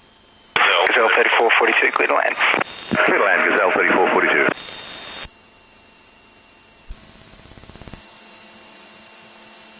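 Aviation radio chatter heard through the aircraft's intercom: about four seconds of thin, narrow-band radio voice in two stretches. Then, about seven seconds in, a steady loud sound starts abruptly and holds.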